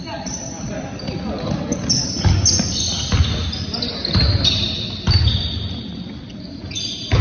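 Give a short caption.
A basketball bouncing on a hardwood gym floor, with sneakers squeaking, while spectators and players talk and call out, all echoing in a large hall. The sounds come in bursts.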